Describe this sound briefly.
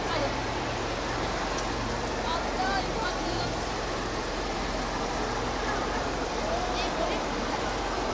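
Crowd chatter in a large hall: many voices talking at once, none standing out, with a low hum that comes and goes underneath.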